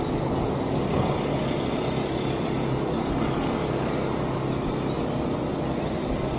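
Steady background rumble with no distinct events.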